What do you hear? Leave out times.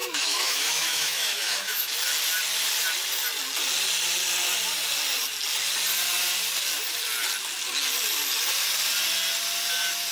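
Electric angle grinder with a sanding pad grinding the steel of a cleaver blade made from chainsaw steel: a steady motor whine over a hissing scrape of abrasive on metal. The motor's pitch repeatedly dips and recovers as the pad works across the blade.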